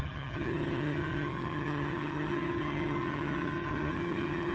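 Engine of a 2019 Suzuki KingQuad 750AXi ATV, a single-cylinder four-stroke, running steadily. It steps up in level about half a second in, then holds an even pitch.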